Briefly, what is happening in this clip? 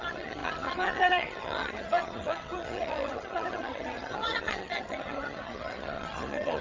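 Crowd chatter: many people talking at once in overlapping voices, with no single voice standing out.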